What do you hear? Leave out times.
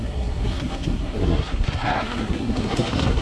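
Wind buffeting the action-camera microphone and the tyres of a Trek Marlin 7 hardtail mountain bike rumbling over a dirt trail, with clicks and rattles over bumps.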